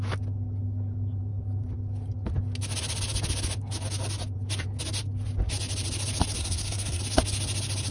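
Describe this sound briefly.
Cylinder head of a Kohler LH775 engine being slid back and forth on 400-grit sandpaper over a glass plate.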